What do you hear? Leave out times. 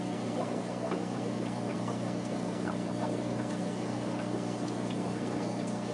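Aquarium water circulation running steadily: pouring and trickling water over a constant low pump hum, with small ticks of splashing.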